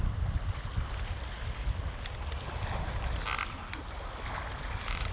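Wind buffeting the microphone, heard as an uneven low rumble, with a brief higher sound about three and a half seconds in.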